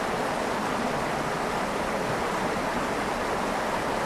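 Small mountain creek running over a rocky riffle: a steady, even rush of flowing water.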